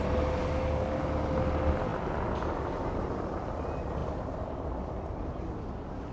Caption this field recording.
no longer a turkish restaurant, since the owner changed recently. in front of the cafe, listening to the saturday afternoon ambience, a singer, visitors of the new weekend market, neigbours, cars. a bright autumn day.